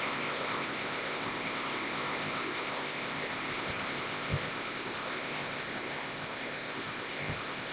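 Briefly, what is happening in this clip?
Heavy rain falling steadily, an even hiss of falling water.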